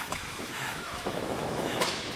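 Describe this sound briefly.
Ice hockey skates scraping and carving across rink ice in a steady hiss.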